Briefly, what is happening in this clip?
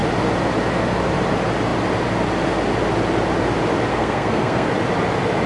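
AAV-7A1 amphibious assault vehicle's diesel engine running under load as it drives out of the water and up onto the ship's well deck.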